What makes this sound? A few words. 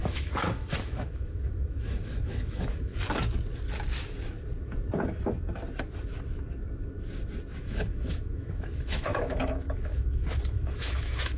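circular saw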